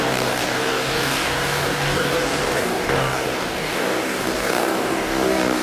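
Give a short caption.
Motorcycle engines running hard as the bikes circle the vertical wooden wall of a well-of-death arena.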